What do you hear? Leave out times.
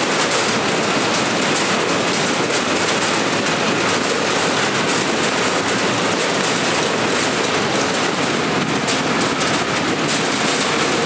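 Seed potato cutting machine running: its conveyor and spool rollers clatter steadily as potatoes tumble and knock across the rollers, a loud continuous rattle of many small knocks.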